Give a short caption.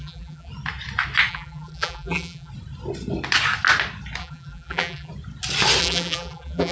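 Light taps, clicks and rustles of a hand picking up and setting down an unboxed LiPo hardpack battery, its cardboard box, paper leaflets and leads on a cutting mat.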